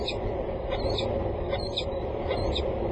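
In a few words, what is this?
falcon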